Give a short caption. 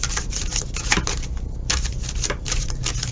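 Tarot cards being shuffled by hand: a continuous run of quick clicks and slaps as the cards riffle against one another.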